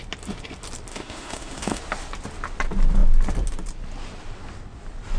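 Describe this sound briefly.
Water poured from a plastic bottle into a metal Sierra cup, with light clinks and bottle handling.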